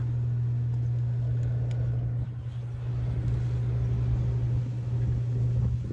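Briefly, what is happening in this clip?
Old Bennett gas pump dispensing fuel through the nozzle into a car's tank.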